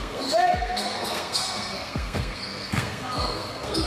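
Basketball bouncing on a hardwood gym floor in a run of dribbles, with short high sneaker squeaks and voices echoing in the gym.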